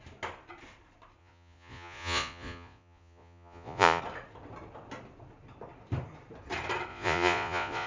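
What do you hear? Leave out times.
LG direct-drive front-loading washing machine on a cold sportswear cycle, its drum turning a load of bags in soapy water. The load tumbles with irregular clunks, rattles and swishes.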